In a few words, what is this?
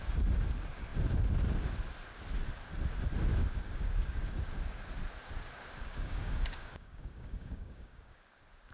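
wind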